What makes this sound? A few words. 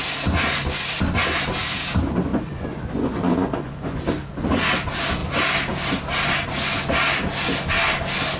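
air pump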